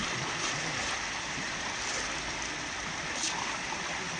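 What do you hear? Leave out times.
Steady rush of a fast-flowing, flooded river, with a few faint short clicks over it.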